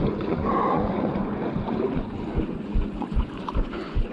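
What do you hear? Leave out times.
Water splashing and lapping around a stand-up paddleboard as it is paddled, with many small splashes and knocks.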